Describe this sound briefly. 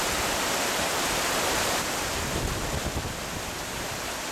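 Swollen river rushing over rapids: a steady, full roar of white water.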